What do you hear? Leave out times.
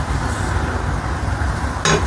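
Steel carpenter's square clinking and knocking as it is set down and positioned on the drawing sheet.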